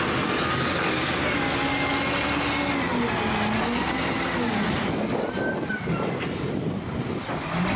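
Caterpillar 966H wheel loader's diesel engine running hard under load as the bucket pushes into concrete-block walls, its pitch rising and falling, with a few sharp knocks of breaking blocks.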